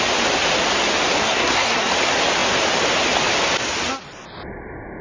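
Water rushing and splashing over rock at a waterfall cascade, a steady hiss. About three and a half seconds in it cuts to a quieter, muffled rush.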